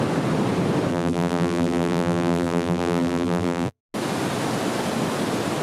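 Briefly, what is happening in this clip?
Mountain torrent and waterfalls in a narrow gorge: a steady, even rushing of white water.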